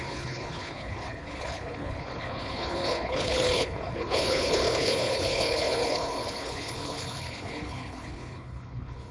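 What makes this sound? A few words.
car engine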